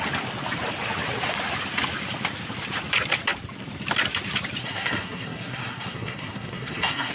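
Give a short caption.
Steady wind and sea noise on an open-water fishing platform.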